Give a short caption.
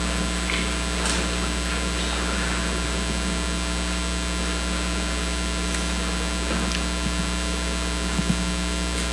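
Steady electrical mains hum with many overtones.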